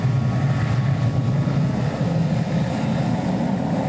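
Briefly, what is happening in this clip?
Home-built gas-turbine jet engine on a kart starting up on propane.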